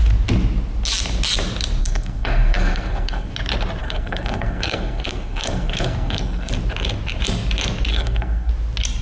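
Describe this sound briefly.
Hand ratchet clicking in runs as the hex bolt of a motorcycle handlebar's bar-end weight is turned out.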